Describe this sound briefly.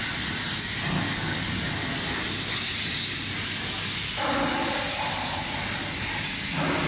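Steady, loud hissing noise of factory-hall machinery, with patches of lower rushing noise that come and go.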